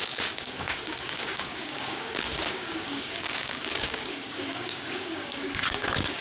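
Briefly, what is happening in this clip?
Clear plastic packaging bags crinkling as they are handled.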